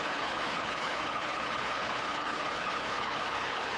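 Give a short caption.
A 1997 Ford L8000 vacuum/jetter truck running steadily on its Cummins L10 turbo diesel, a loud unbroken machine noise with several steady whining tones over it.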